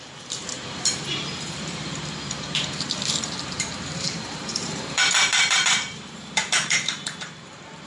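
Hard-boiled eggs being cracked and peeled: scattered clicks and crackles of eggshell, with two runs of quick sharp taps a little past halfway as an egg is rapped to crack its shell.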